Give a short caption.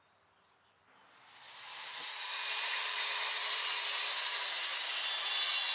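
Handheld circular saw cutting through a board.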